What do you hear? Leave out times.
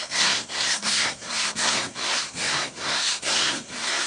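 Wood being sanded or rubbed down by hand.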